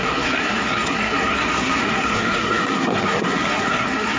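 Steady background machine hum with faint steady tones, and about three seconds in two sharp small metal clicks a third of a second apart as a screwdriver and screws are handled at the aluminium furler extrusion.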